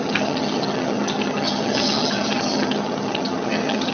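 Chicken wings deep-frying in a pot of oil, the oil bubbling steadily with irregular small crackles and pops, over a steady low hum.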